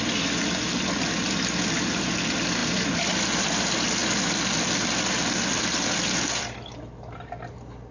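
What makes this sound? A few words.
water tap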